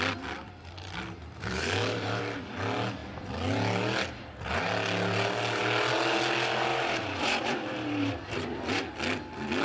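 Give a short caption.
Monster truck engine revving hard, its pitch climbing and falling again and again as the throttle is worked, with a couple of brief lifts off the throttle.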